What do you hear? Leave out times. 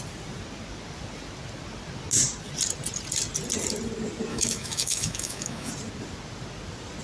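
Metal link bracelet of a 1974 Omega Equinoxe clicking and rattling softly as it is flexed and turned in gloved hands: scattered groups of small clicks.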